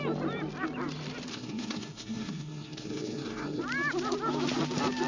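Spotted hyenas giggling and yelping together in a clamour of short calls, each rising and falling in pitch, as the clan defends its kill from a lion. The calls come in two bursts, one at the start and another from about three seconds in, over a steady low hum.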